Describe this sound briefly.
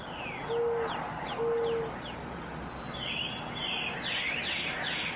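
Woodland birds singing in spring.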